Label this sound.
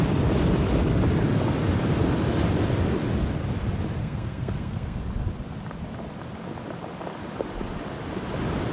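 waves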